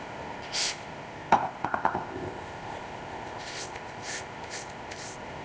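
A short hiss from an aerosol can of brake cleaner, then a sharp clack with a few lighter knocks as the can is put down on the wooden bench, followed by several short scuffs of a paper towel wiping oil off the refrigeration compressor's body.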